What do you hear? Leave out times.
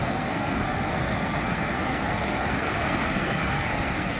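Ocean surf washing steadily, with wind noise on the microphone.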